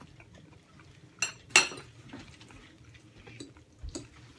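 A metal fork clinking against a plate twice, a quarter second apart, about one and a half seconds in, then a few fainter ticks.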